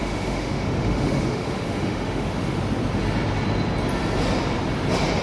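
Steady low rumbling background noise with a faint steady high-pitched tone, and a few faint clicks in the second half.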